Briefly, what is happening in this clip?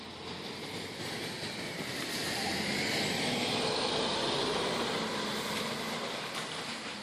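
A 1998 Nova Bus RTS city bus's diesel engine pulls away and accelerates with a rising whine.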